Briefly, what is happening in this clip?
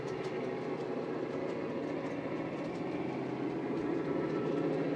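Model Class 68 diesel locomotive running with a Coastal DCC sound file, its simulated diesel engine playing through a bass-heavy EM2 speaker.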